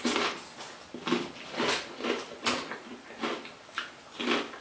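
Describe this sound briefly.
Ridged potato crisps being bitten and chewed: one sharp crunch at the first bite.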